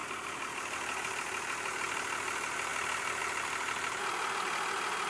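Military cargo truck's engine idling steadily.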